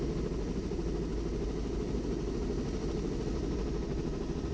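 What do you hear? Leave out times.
Helicopter engine and main rotor running steadily at a constant loud level, heard from inside the cabin as it sits on the helipad.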